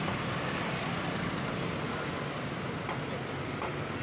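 Busy intersection traffic, mostly motorbikes and scooters: a steady dense hum of many small engines running and passing. Two short sharp sounds stand out past the middle, under a second apart.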